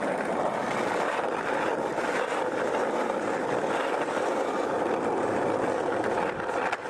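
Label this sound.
skateboard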